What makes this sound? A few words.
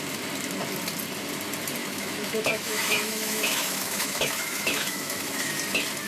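wok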